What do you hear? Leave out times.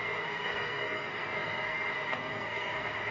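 Kingston HD 26x60 engine lathe running under power with the feed engaged: a steady multi-pitched whine from the headstock gearing and drive.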